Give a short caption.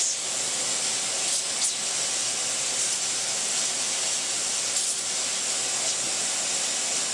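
Vacuum cleaner running steadily, its hose nozzle held to a circuit board and drawing air through the board's holes: a steady hiss. It is sucking excess conductive ink out of the through-holes so that they are clear before copper plating.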